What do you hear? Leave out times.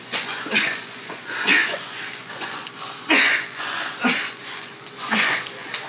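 Close-range wrestling scuffle: an irregular run of short rustling bursts and strained, heavy breaths as one wrestler is held in a choke.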